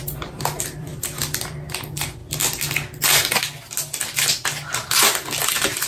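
Plastic wrapper of a trading-card pack crinkling and crackling in the hands as it is torn open, in an irregular run of crackles with louder bursts about halfway through and near the end.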